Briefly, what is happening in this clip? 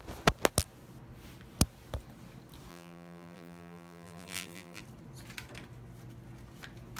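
Sharp clicks and taps from objects being handled.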